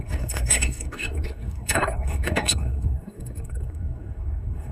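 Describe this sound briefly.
Scraping and small clicks of a screwdriver prying at a rusted pressed-steel toy truck wheel.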